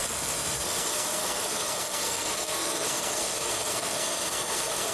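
A steady, even hiss that cuts off abruptly at the very end.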